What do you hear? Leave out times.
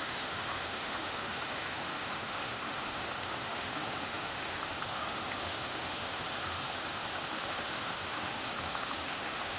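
Pieces of tough desi chicken bubbling and sizzling in oily gravy in a nonstick wok, a steady hiss with a few faint crackles, as the chicken is braised (kosha) in its own juices.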